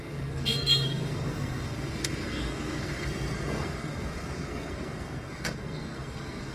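Steady engine and road noise inside a moving car. About half a second in there is a short, loud, high-pitched clattering chirp, and later come a couple of single sharp clicks.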